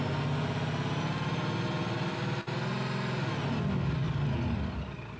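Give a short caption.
Recorded diesel truck engine sound sample from the ESS-One RC engine sound system's library, played back on a computer. The engine runs and revs, rising and falling in pitch.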